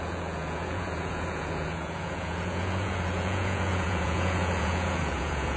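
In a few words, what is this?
tractor engine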